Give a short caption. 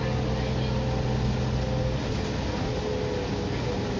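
Interior of a 2004 New Flyer D40LF diesel city bus underway.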